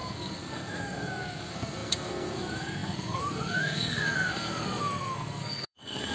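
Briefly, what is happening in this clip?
Emergency alarm siren of a gold-loan finance company branch wailing.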